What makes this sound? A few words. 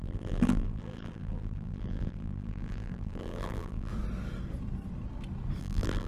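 breathing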